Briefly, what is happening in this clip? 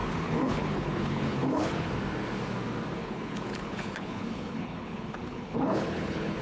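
BMW M3 engine heard from inside the cabin.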